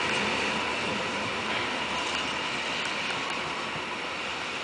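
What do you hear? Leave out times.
Koleje Mazowieckie passenger train pulling out of the station and moving away, its running noise fading steadily.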